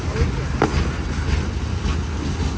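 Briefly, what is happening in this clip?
Fireworks going off with sharp pops and bangs at irregular intervals, about a dozen reports, over a steady low rumble.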